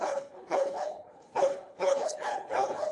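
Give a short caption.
Several dogs barking continuously in a shelter kennel block, the barks overlapping with no pause.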